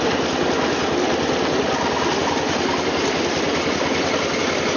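Riding lawn mower engine running steadily with a fast, even pulsing beat as the mower drives across the lawn.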